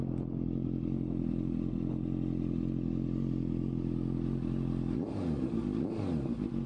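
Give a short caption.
Honda CBR650F inline-four engine running through a Danmoto Carbon GP full-system exhaust.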